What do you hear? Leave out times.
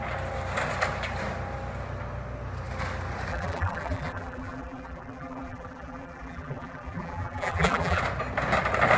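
Kobelco excavator's diesel engine running steadily, with a hydraulic whine that shifts in pitch as the boom and bucket work.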